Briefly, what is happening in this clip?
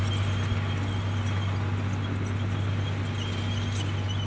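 Komatsu D58E crawler dozer running steadily under work, with a high-pitched metallic squeal that comes and goes over the engine drone. The sound slowly gets quieter.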